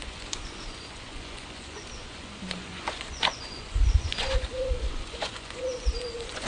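Kitchen knife chopping wild garlic leaves on a wooden chopping board: a few scattered sharp knocks. Birds call in the background, with small high chirps and, from about halfway, a low call of short notes repeated in twos and threes.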